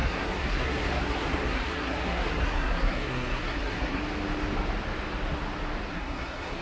mettmann, talstraße, einkaufscenter, rolltreppe
in einkaufspassage, morgens, leere kleine rolltreppe
soundmap nrw: social ambiences/ listen to the people - in & outdoor nearfield recordings